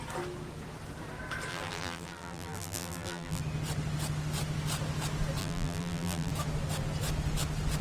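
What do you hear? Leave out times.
Red cabbage being shredded with a hand shredder over a steel bowl.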